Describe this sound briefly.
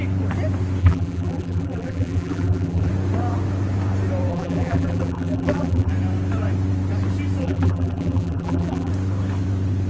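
Distant voices and calls of players in a pickup basketball game, with a few faint knocks, over a steady low hum.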